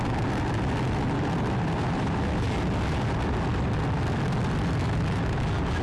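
Rocket engine roaring after launch: a loud, steady, deep rumbling roar with no break.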